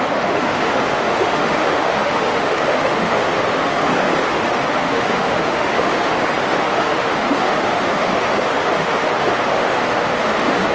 river, Stream sound
Zoom H2n MS+XY
Jinfeng Township, 東64鄉道, 3 April